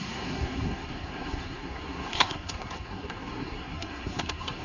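Plastic clicks and knocks from handling the air cooler's plastic body and switch-box panel: one sharp click about halfway through and a few lighter ones near the end, over a steady low background rumble.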